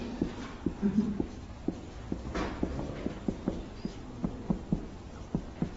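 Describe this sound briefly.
Dry-erase marker writing on a whiteboard: a faint, quick run of taps and short squeaks as the letters are drawn.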